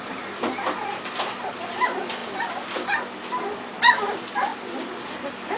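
A litter of two-week-old bullmastiff puppies squeaking and whimpering: a string of short, high cries, the loudest about four seconds in.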